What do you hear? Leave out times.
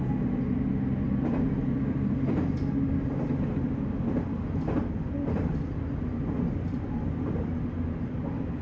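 JR Kyushu 813 series electric train running along the line with a steady low rumble and hum.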